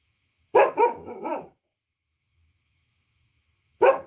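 A local-breed dog barking: a quick run of three or four barks about a second in, then a single bark near the end.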